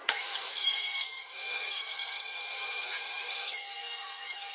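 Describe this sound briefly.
Table saw cutting a rebate along a pallet board in two passes, a high whine that wavers as the blade takes the wood.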